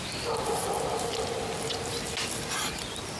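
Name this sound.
dog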